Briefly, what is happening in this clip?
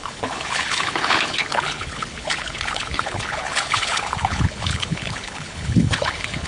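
Hands splashing and sloshing through shallow muddy water, groping in the mud for catfish. The small wet splashes come irregularly.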